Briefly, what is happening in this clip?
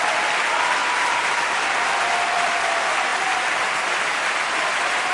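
Steady, dense applause, many hands clapping at once.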